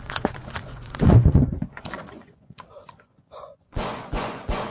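Clothing rustling as a person slumps and shifts, with a dull thump a little under one and a half seconds in. Three heavy breaths follow near the end.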